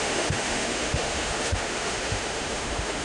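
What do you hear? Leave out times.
Footsteps on a dirt trail: low thuds at a steady walking pace over a steady rush of flowing water that slowly fades.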